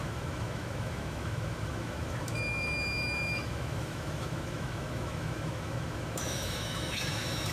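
Sump pump running with a steady low hum, while the Basement Watchdog battery-backup controller sounds a high beep lasting about a second, then a second cluster of beeps about six and a half seconds in. The alarm is the controller's warning that the backup pump kicked on and the primary needs checking.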